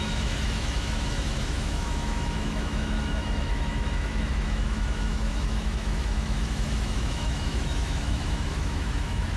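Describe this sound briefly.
Steady noise of a car driving, heard from inside the cabin.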